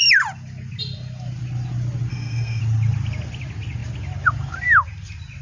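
Caged black-naped oriole calling: a loud, arching, whistled call right at the start and a shorter two-part whistle about four and a half seconds in. A low steady rumble runs under it through the middle.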